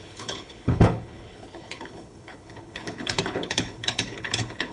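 Metal straws stirring ice in glass wine glasses: a single knock about a second in, then a rapid run of clinks and rattles from about three seconds on.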